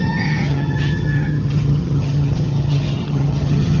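A bird calling twice in the first second and a half, two short pitched notes, over a steady low rumble.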